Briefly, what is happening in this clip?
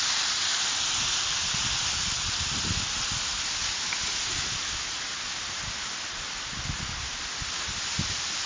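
Waterfall pouring down rock and splashing onto boulders close by: a steady rushing hiss of falling water and spray.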